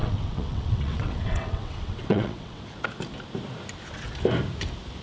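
A handful of separate knocks and clanks from a steel winch cable being pulled out over a wooden trailer deck and a wooden block being shifted on the boards.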